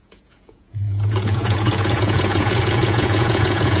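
Vintage Singer sewing machine running at a steady speed, stitching through folded paper; it starts about a second in.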